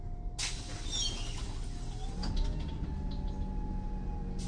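Irisbus Cityclass Cursor CNG city bus heard from inside the passenger cabin: its Cursor 8 CNG engine runs with a steady low hum. A sudden hiss of air comes about half a second in, and a thin whine rises slightly about two seconds in as the engine note grows, then eases off.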